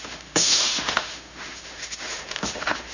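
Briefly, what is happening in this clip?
Hands rubbing, squeezing and sifting powdered gym chalk in a bucket: soft crunching and hissing swishes of powder as it is worked and falls through the fingers.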